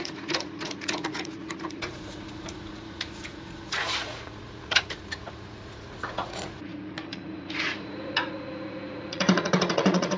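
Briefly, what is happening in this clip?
Scattered clicks and knocks from mounting a resin-and-wood mug blank on a Laguna 18/36 wood lathe, over a steady hum.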